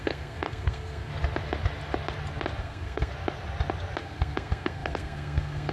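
Fireworks going off: a run of sharp, irregular cracks and pops, two to four a second, over a steady low background rumble.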